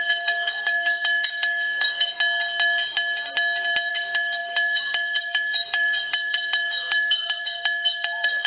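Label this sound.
bell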